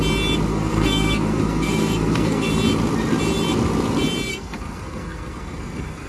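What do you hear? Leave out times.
JCB 3DX Super backhoe loader's diesel engine running under load while it pulls a road roller by chain.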